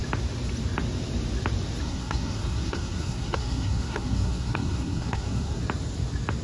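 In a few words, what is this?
primer bulb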